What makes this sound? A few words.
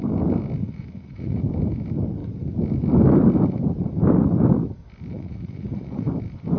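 rifle shot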